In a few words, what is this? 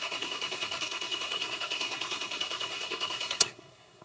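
diesel engine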